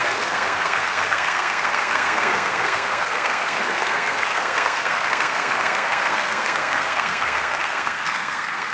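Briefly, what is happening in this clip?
Concert-hall audience applauding steadily, welcoming the piano soloist onto the stage.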